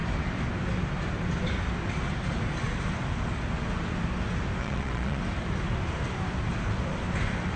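Steady factory-floor background noise: a continuous low rumble with hiss, broken only by a couple of faint knocks.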